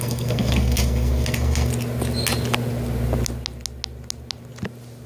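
Ferret crunching dry kibble: a scatter of small crisp clicks, then a quicker run of about six sharper crunches about three seconds in, over a steady low hum.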